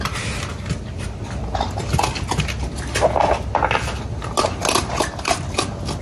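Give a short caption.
Raccoon eating dry food pellets from a plastic dish: quick, irregular crunching and clicking as it chews and its paws move the pellets about the dish.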